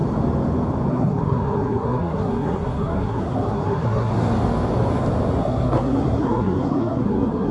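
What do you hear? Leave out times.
Road traffic.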